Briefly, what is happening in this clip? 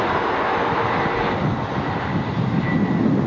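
Diesel locomotives of an approaching freight train, heard from a distance as a steady engine drone.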